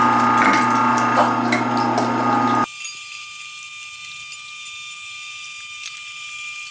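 Electric meat grinder running steadily while venison is pushed through it, a motor hum with light clicks from the meat and stomper. About three seconds in the deep hum drops out abruptly, leaving only a thin high whine.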